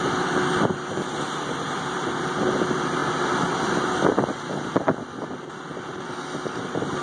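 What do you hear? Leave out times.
Backhoe's diesel engine running steadily, with surf washing on the beach.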